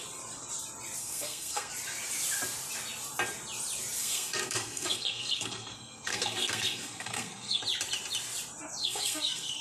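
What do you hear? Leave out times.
Birds chirping in quick runs of short, falling notes, with a few sharp kitchen knocks of utensils against cookware.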